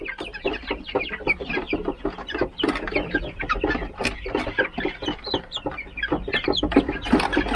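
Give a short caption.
Young Golden Laced Polish chickens, about 45 days old, calling continuously: a busy stream of short chirps and clucks, with several louder bursts of calls.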